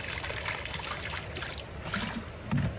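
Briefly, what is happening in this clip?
Water splashing and trickling.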